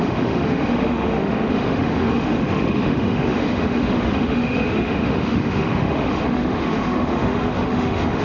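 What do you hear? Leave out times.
Double-stack container train rolling past: a steady rumble of steel wheels on rail with faint wheel squeal and a few clicks.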